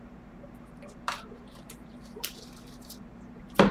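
Plastic-sleeved trading cards being handled: a few short clicks and taps of plastic as the stack is shuffled, and a louder knock near the end as it is set down.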